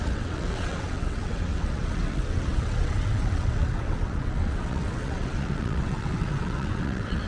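Outdoor ambience, a steady low rumble with no distinct events.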